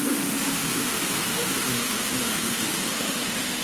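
Steady hiss of room ambience with faint, indistinct voices in the background.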